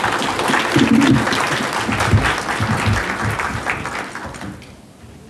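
Audience applauding, a dense patter of clapping that fades out about four and a half seconds in.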